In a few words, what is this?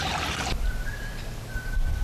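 stream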